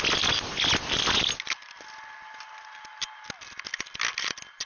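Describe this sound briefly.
A hand tool cutting into a metal bracket clamped in a bench vise.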